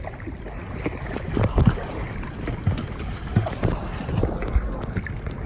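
Sea water sloshing and splashing around a phone held at the waterline, with irregular knocks from the phone being handled and wind on the microphone.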